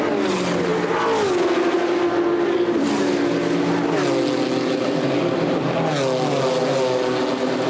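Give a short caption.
A field of GT3 and TCR touring race cars accelerating hard past on the main straight at the race start. Many engines at full throttle overlap, each climbing in pitch and dropping back at upshifts.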